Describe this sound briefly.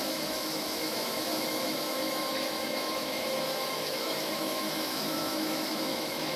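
Single-disc rotary floor machine sanding an old wooden parquet floor, its motor and abrasive pad running steadily against the wood with an even, unbroken noise.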